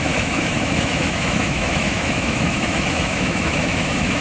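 Sea waves surging and breaking against rocks, a steady rushing wash with a low rumble.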